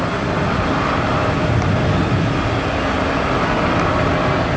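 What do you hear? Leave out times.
Distant engine noise of a Boeing 737-800's CFM56-7B turbofans on final approach, slowly growing louder, mixed with steady city traffic noise.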